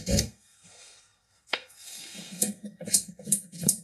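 Small metal nuts, springs and washers clicking and clinking as they are handled and set down. There are a couple of sharp clinks at the start, a pause, a single click, then a run of lighter clicks about two or three a second.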